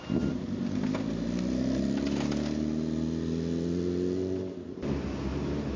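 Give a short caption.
A motor vehicle's engine accelerating.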